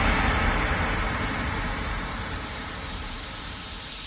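A steady rushing noise that fades away gradually, its hiss slowly dulling as it dies down.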